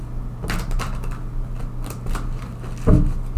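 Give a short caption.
Tarot cards being handled, drawn and laid down on a table: irregular soft taps and flicks, about ten over the stretch, over a steady low hum.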